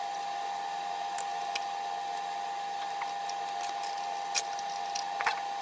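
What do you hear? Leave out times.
Soldering work on an electric fan's broken capacitor wire: small clicks and taps of the wire and iron being handled, over a steady high-pitched whine.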